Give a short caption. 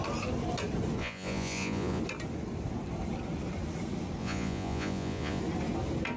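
Two metal spatulas clanking and scraping on a large flat iron tawa as chicken is chopped and turned on it, over steady sizzling of the meat in oil.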